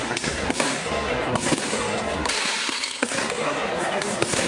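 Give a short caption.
Fireworks display in a dense barrage.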